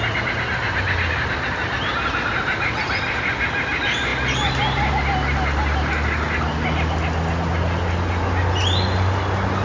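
Laughing kookaburra calling: a rhythmic run of quick chuckling notes, then scattered higher rising notes later on, over a low steady hum.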